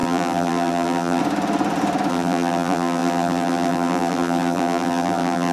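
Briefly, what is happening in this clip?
Steady motor hum holding a few fixed tones, with no change in pitch or level.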